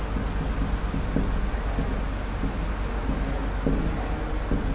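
Marker pen writing on a whiteboard: irregular scratching strokes over a steady low hum.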